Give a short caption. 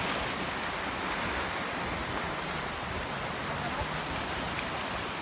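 Surf from a rough sea washing in, with wind on the microphone.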